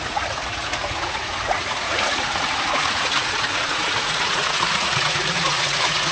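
Thermal spa pool water running and splashing steadily, getting louder about one and a half seconds in.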